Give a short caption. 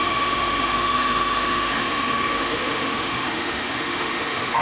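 Electric stand mixer running steadily, beating oil and eggs together, with a constant whirr.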